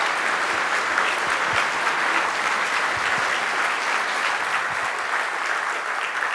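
Lecture-hall audience applauding steadily, the clapping dying away near the end.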